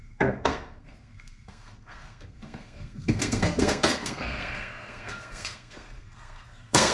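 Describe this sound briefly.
Metal breaker panel cover being unscrewed with a screwdriver and handled: irregular knocks, clicks and clanks.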